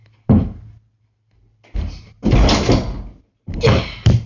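An over-the-door mini basketball hoop banging and rattling against a closet door as a ball is dunked. A sharp knock comes about half a second in, a longer, louder clatter follows around two to three seconds in, and another bang comes near the end.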